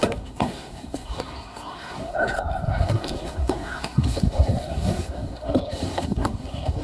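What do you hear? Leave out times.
Plastic interior trim panel of a van being pressed back onto its clips and pegs.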